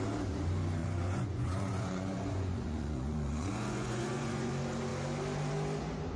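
Grave Digger monster truck's supercharged V8 engine revving hard under throttle, its pitch climbing and then holding in steps, rising again about one and a half and three and a half seconds in.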